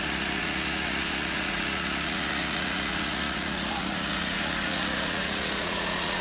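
An engine running at a steady idle, with a constant low hum and a hiss over it.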